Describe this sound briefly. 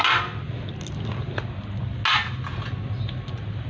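Steel parts being handled on a concrete floor.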